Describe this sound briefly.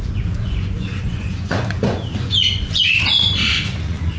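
Scattered light clicks and taps of a wrench working on the tractor's diesel injection pump fitting, over a steady low hum.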